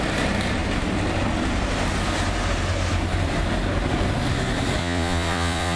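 Loud, steady street traffic noise: a low engine rumble from a passing city bus and other vehicles, strongest in the first three seconds or so.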